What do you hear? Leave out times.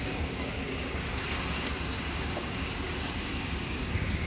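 Pickup truck engine idling steadily under the open hood.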